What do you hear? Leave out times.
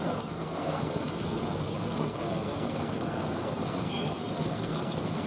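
Steady rushing background noise, like running water, with a few faint knocks late on.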